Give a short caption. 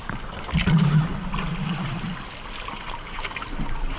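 Seawater splashing and sloshing around a boat's swim ladder as a diver climbs out of the water onto the platform.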